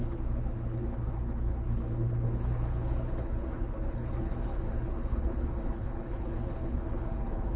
Tallinn, Baltijaam terrace poles - Tallinn, Baltijaam terrace poles (recorded w/ kessu karu)
hidden sounds, resonance inside two poles at the edge of a cafe tarrace at Tallinns main train station.
Tallinn, Estonia, 21 April 2011, 13:24